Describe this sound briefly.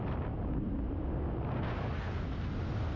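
Heavy wind rushing and buffeting against the microphone in the air, a steady roar that swells in gusts.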